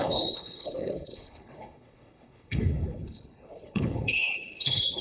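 Basketball bouncing on a hardwood gym floor, three bounces in the second half, with several short, high sneaker squeaks on the floor. Crowd cheering fades away at the start.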